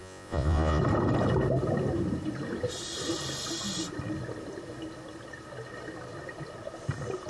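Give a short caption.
Scuba breathing heard underwater.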